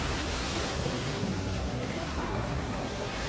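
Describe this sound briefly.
Sea water surging: a steady rushing noise of waves and churning water.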